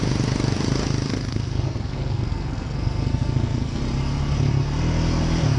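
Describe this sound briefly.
ATV engine running under load as the quad drives through mud and standing meltwater, heard from onboard, its note rising and falling with the throttle.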